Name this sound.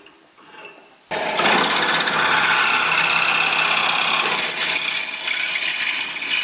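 drill press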